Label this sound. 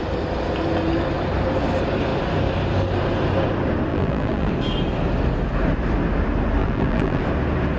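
fuel pump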